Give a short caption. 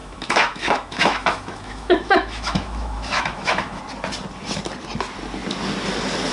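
Cardboard box being pawed and nosed by a miniature dachshund: a run of short scratches and knocks on the cardboard.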